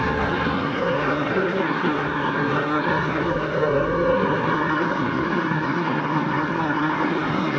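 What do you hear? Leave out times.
Diesel locomotive of a track maintenance work train running past, with a steady rumble of wheels and engine.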